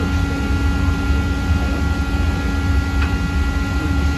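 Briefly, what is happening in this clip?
Mori Seiki NL2500MC CNC lathe running its live-tooling turret spindle at a steady speed: an even machine hum with a whine of several steady high tones.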